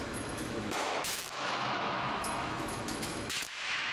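Two shots from a 1911-style semi-automatic pistol on an indoor range, about two seconds apart, with a fainter crack just before the first.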